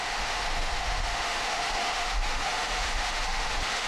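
Wind buffeting the microphone outdoors: a loud, gusting low rumble over a steady hum.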